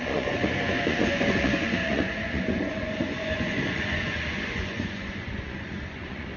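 Sydney Trains Oscar (H set) electric train rolling slowly into the platform, its wheels clattering and knocking over the rails. The clatter eases about halfway through as the train slows to a stop.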